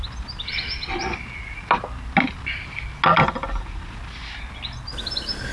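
A few light wooden clicks and knocks as a small wooden dowel and parts are handled on a wooden workbench, three in all, the loudest about three seconds in. Birds chirp faintly in the background.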